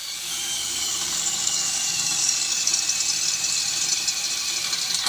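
DeWalt brushless cordless drill driving a bit through 1/8-inch stainless steel plate to make a pilot hole, run below full speed. A steady motor whine with the bit grinding into the metal, the pitch sagging slightly as it cuts, then it stops abruptly at the end.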